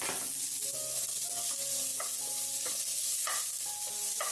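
Chopped onion sizzling in hot coconut oil with chana dal, urad dal and cumin seeds in a nonstick pan, stirred with a wooden spatula. The spatula scrapes and taps the pan a few times over the steady sizzle.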